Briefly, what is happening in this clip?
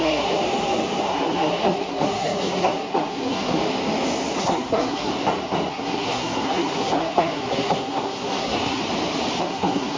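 Kintetsu electric trains running through an underground station: a loud, steady rumble with wheels clacking over the rail joints.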